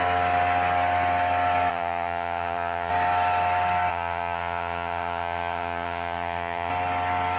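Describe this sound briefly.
Small petrol engine of a backpack power sprayer running after a carburetor repair for a no-start problem.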